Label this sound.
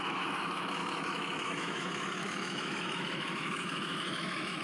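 model locomotive sound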